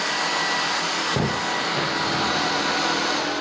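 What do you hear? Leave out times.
Shark IZ320EUT cordless stick vacuum running steadily with its DuoClean floor head on a laminate floor while it picks up coarse grit, with a few sharp clicks along the way.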